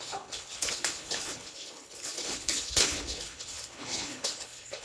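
Rummaging through a pile of shoes and a plastic bag crinkling as the clue is pulled out, a run of short rustles and knocks with the sharpest one about three seconds in.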